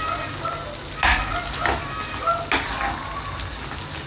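Wooden spatula stirring and scraping chicken pieces in a thick tomato-cream sauce in a stainless steel frying pan, the sauce sizzling as a pat of butter melts into it. There are a few sharp knocks of the spatula against the pan, the loudest about a second in.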